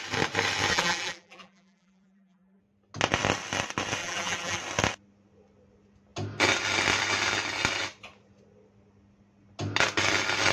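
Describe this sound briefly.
Wire-feed (MIG) welder arc crackling as a bead is laid on a pocket bike's steel frame.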